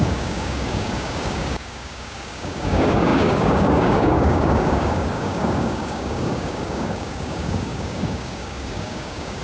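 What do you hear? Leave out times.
Thunderstorm: steady heavy rain with two long rolls of thunder.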